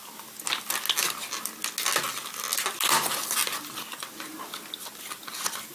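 Handling noises from Play-Doh playset pieces: light crinkling and scattered clicks, with one sharp click about three seconds in.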